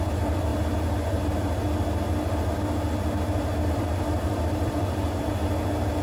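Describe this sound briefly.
Siemens front-loading washing machine in its intermediate spin after the first rinse: the drum and motor spin at a constant speed, giving a steady low hum with a faint high whine over it.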